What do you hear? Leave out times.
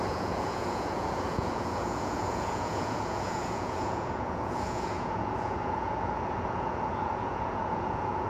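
An MTR M-Train heard from inside the car as it runs through a tunnel: a steady rumble of wheels on rail with a faint high whine.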